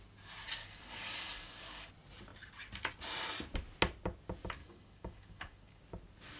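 Leather strap handled and turned over on a cutting mat: soft rustling and sliding of the leather, then a run of light clicks and taps from its metal ring fitting and zipper being handled, and a last soft rustle near the end.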